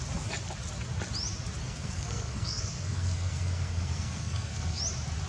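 Short, high chirping calls from a small animal, four in all, each rising quickly in pitch and spaced a second or more apart, over a steady low hum.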